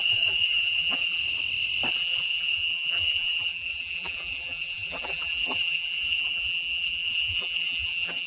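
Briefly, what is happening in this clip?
A night chorus of crickets trilling steadily, one high continuous trill under a higher pulsing chirp, with a few faint clicks scattered through.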